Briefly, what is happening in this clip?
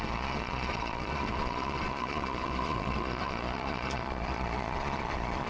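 Go-kart engine running under load on a moving kart, its pitch rising and falling as the driver accelerates out of corners and lifts into them.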